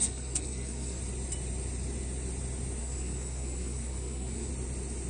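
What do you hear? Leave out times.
Steady low engine drone.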